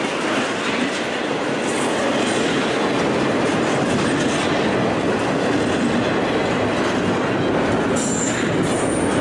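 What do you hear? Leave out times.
Double-stack intermodal well cars loaded with containers rolling past close by: a loud, steady rumble and clatter of steel wheels on the rail, with a few brief high wheel squeals.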